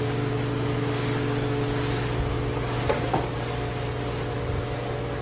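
Steady motor hum with evenly spaced tones, and two short clicks a little over two and a half seconds in.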